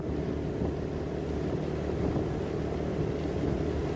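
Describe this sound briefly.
Motorcycle running steadily while riding on the road, an even engine and road rumble with wind on the microphone.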